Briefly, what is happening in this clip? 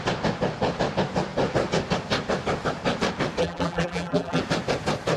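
Steam locomotive exhaust beats: a BR Standard 4 4-6-0 working hard with a fast, regular chuff.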